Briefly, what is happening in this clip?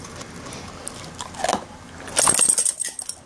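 Weimaraner chewing raw carrot: an irregular run of crisp crunches and wet mouth clicks.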